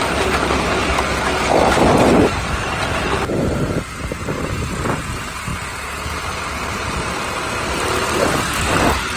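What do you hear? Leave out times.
Motor scooter riding along a road: wind rushing over the microphone.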